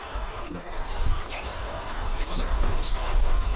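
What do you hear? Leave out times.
Small birds chirping in short, irregular high calls.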